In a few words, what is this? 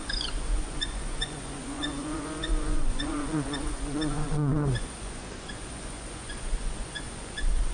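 bird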